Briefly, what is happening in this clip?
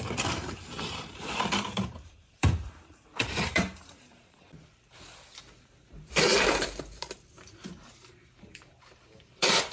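Snow shovel scraping through snow in separate strokes, one of them long.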